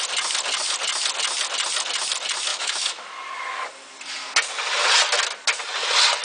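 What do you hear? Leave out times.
PCB auto-insertion machine running, its insertion head clattering in a rapid, even rhythm as it puts through-hole components into the board.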